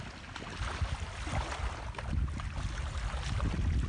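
Wind buffeting the microphone in an uneven low rumble, over splashing from a hooked redfish thrashing in shallow water as it is dragged to the shore.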